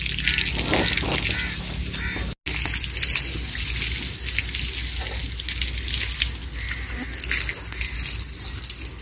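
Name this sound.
water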